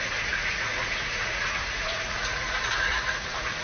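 Spiced onion-ginger-garlic masala paste sizzling and bubbling steadily in mustard oil in a kadhai as it fries until the oil separates, with one light click about two and a half seconds in.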